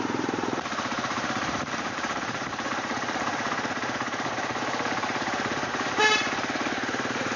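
Motorcycle engine running steadily while riding, with a short horn toot about five and a half seconds in.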